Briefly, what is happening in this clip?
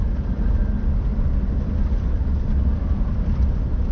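Scania R440 truck's six-cylinder diesel engine running steadily while cruising, with tyre and road rumble from a snow-covered road.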